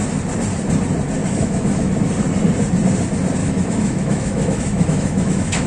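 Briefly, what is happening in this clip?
Moving train heard from inside a coach at an open window or doorway: the steady running noise of wheels on the track.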